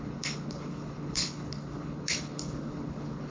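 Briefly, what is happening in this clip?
Small sharp clicks and snaps of hands and a precision tool working the parts of a small MP3 player during disassembly: about a dozen irregular clicks.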